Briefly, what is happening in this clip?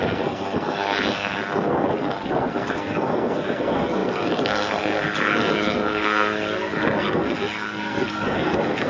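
MD 500 light helicopter flying an aerobatic display: its turbine and rotor run loud and steady.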